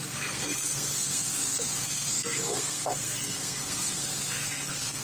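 Chicken and fresh cream sizzling gently in a non-stick karahi while being stirred with a spatula, with a few soft scrapes of the spatula against the pan about two to three seconds in.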